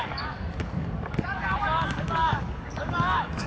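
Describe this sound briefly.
Footballers shouting and calling to one another across the pitch, with scattered thuds of the ball being kicked on artificial turf.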